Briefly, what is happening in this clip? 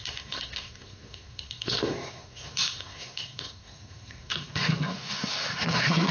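A small hand roller pressed around a freshly glued rubber wrist seal, giving scattered light clicks and scratches.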